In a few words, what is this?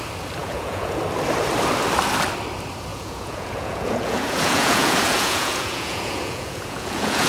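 ocean waves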